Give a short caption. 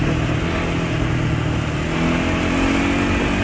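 Off-road vehicle engines running at road cruising speed, with wind and road noise; the engine note rises and falls a little.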